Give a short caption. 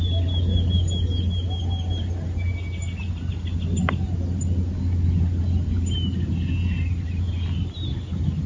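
Wild birds chirping.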